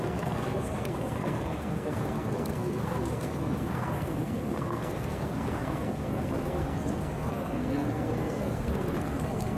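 Racehorses walking in the paddock, their hoofbeats heard under a steady murmur of crowd voices.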